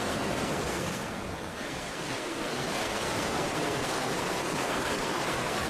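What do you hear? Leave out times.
Sea waves breaking and washing against a rocky shore of boulders.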